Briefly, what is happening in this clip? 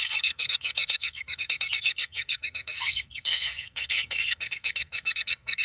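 Kingfisher nestlings begging in their burrow nest, a fast, continuous run of repeated high calls.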